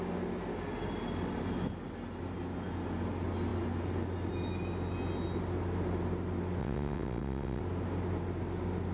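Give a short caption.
GO Transit commuter train arriving behind MP40PH-3C diesel locomotive 648.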